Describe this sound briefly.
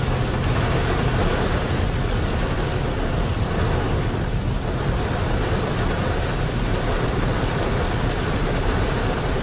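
Steady rain and wet-road tyre noise heard from inside a moving semi truck's cab, over the low drone of the truck's diesel engine.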